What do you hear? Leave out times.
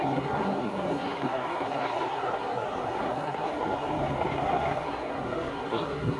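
Radio-controlled model helicopter flying: a steady high-pitched engine and rotor whine with a thin, even tone in it.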